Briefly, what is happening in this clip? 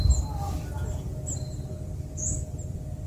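A small bird's short, high, thin chirps, repeated at irregular intervals all through, over a low background rumble.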